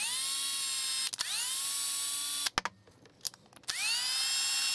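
Cordless drill motor running in three main runs of about a second and a half each, each one starting with a quick rising whine as it spins up and then holding steady, with short blips of the trigger between them, as the drill works into a hole in a white acetal part.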